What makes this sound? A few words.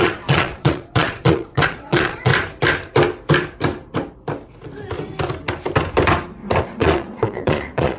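hand slapping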